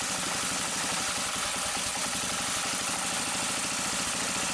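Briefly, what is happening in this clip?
Small single-cylinder stationary engine running steadily at an even speed just after starting.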